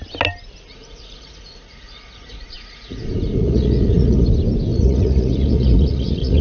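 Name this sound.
thunder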